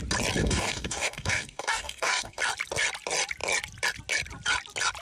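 Chickens dipping their beaks into a water container as they drink, making quick wet splashy taps about three or four a second.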